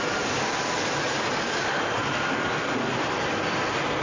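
Steady factory-floor noise of a robotic car-body assembly line: an even mechanical rush of hiss with faint high steady whines and no distinct strokes.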